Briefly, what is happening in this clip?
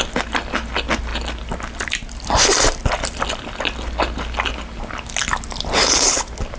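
Close-miked eating: thin somyeon wheat noodles in spicy sauce slurped from chopsticks and chewed, with many small wet mouth clicks.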